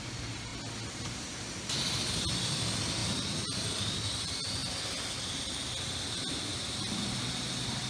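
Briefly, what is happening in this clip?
Z-scale model locomotive's tiny electric motor running with a high whine over a steady hiss.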